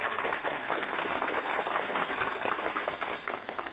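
Audience applauding, a dense patter of many hand claps that dies away toward the end.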